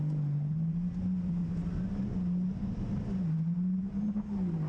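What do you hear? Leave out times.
Off-road 4x4's engine revving hard.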